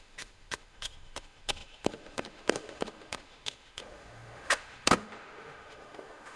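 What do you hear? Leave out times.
Skateboard on 52 mm wheels rolling over smooth concrete, broken by dozens of sharp, irregular clacks as the tail pops and the board and wheels slap down on landings of flip tricks.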